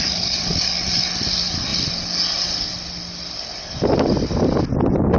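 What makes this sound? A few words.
airplane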